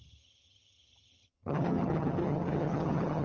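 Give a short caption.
A faint, steady high hiss.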